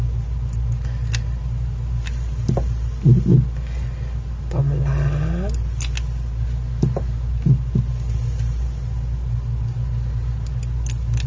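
Small clicks and knocks from a hot glue gun being worked along the back of a glittered appliqué, with two louder knocks about three and a half seconds in, over a steady low hum. A short murmur of voice comes about four and a half seconds in.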